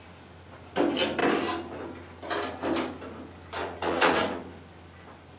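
Loose sheet-steel patch panel scraping and clattering against a truck bedside as it is handled and pushed into place, in several short bursts from about a second in.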